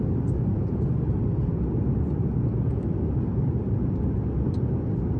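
Steady low rumble of an airliner cabin in flight, engine and airflow noise, with a few faint clicks over it.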